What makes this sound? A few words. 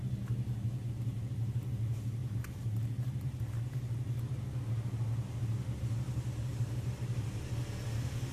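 rumble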